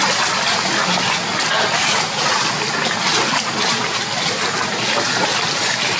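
Dry leaves crackling and rustling in small irregular ticks as a baby monkey and an adult monkey move about on the leaf litter, over a steady outdoor hiss.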